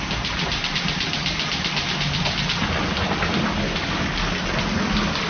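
Steady outdoor hiss, rain-like, with a fast, even, high-pitched pulsing through the first half that fades out later.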